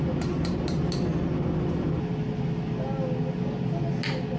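Light kitchen handling over a steady low hum: a few small clicks from a handheld cheese grater over a wooden salad bowl in the first second, then one sharper click about four seconds in as a jar of dressing is poured.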